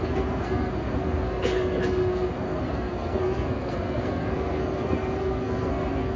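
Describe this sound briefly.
Running noise inside a Yurikamome rubber-tyred automated guideway train in motion: a steady rumble with a steady hum throughout.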